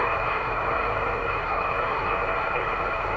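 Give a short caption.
CB radio receiver hissing with static between transmissions, a weak, garbled distant station faintly wavering under the noise.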